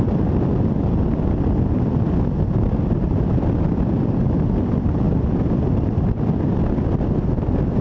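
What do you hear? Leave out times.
Wind buffeting a microphone mounted on the outside of a moving railcar, over the train's steady running rumble.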